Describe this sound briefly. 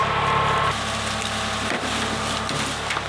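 Kubota compact tractor's diesel engine running steadily, with repeated sharp chops and the crackle of branches being cut and broken.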